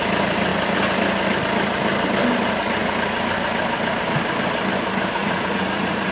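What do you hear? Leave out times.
Old farm tractor with a front-end loader running steadily as it is driven slowly, with a few sharp metallic clanks.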